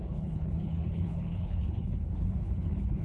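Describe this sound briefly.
Steady low rumble of a car with its engine running, heard from inside the cabin, with a steady low hum under it.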